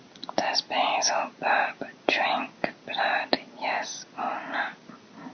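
A person whispering softly, a run of short whispered syllables with a few sharp clicks between them.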